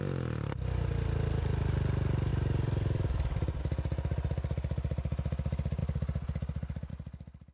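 Yamaha YBR 250's single-cylinder engine through a full IXIL exhaust with the dB-killers removed, its revs falling back and settling into an idle with distinct, evenly spaced exhaust pulses. The sound fades away near the end.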